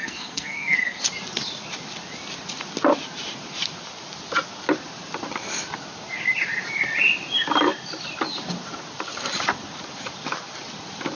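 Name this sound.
bird song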